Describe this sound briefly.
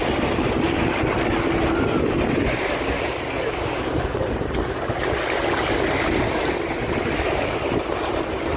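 Small waves washing up onto a sandy beach, with wind buffeting the microphone; one wash swells louder late on.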